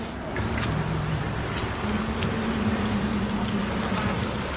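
Outdoor background: a steady low motor hum, with faint insect chirping above it.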